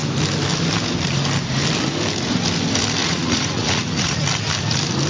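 Full-size demolition derby cars' engines running: a loud, low engine drone whose pitch shifts up and down, with rapid crackles and clatter over it.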